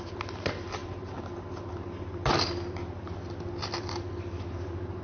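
Fingers picking and prying at a small glued cardboard box that will not open, with faint scratching and light clicks. There is one sharp crack of the cardboard about two and a half seconds in, over a low steady hum.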